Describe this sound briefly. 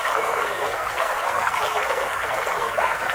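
Creek water flowing and trickling over stones, a steady rushing babble.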